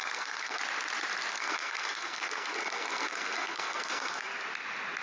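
Seated audience applauding, with dense clapping that thins out near the end and then cuts off suddenly.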